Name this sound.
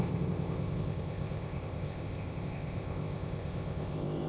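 motorcycle engine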